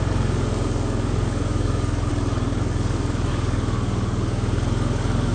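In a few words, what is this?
ATV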